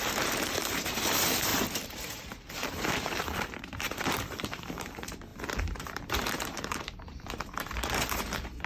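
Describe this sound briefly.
Plastic mailer bag and the packaging inside it crinkling and crackling continuously as hands tear it open and pull the contents out.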